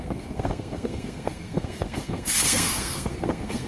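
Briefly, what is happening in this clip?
Passenger train wheels rumbling and clattering over rail joints and points, heard from the open window of the last coach, with wind on the microphone.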